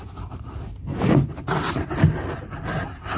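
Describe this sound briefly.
Rustling and scraping noise close to the microphone.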